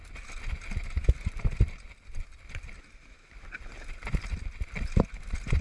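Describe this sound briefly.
Downhill mountain bike descending a dirt trail, heard from the rider's on-board GoPro: a constant rumble of tyres and wind, broken by many thumps and rattles as the bike's suspension and frame take bumps and roots.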